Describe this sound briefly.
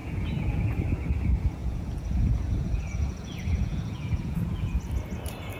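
Birds chirping over a low, uneven rumble.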